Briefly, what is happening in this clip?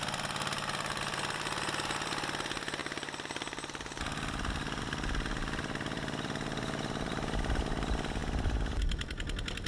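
Single-cylinder diesel engine of a two-wheel walking tractor chugging steadily under load as it hauls a trailer of rice sacks through deep mud.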